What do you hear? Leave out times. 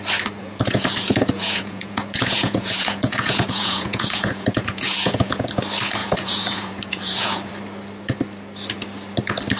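Typing on a computer keyboard in irregular bursts of quick key clicks.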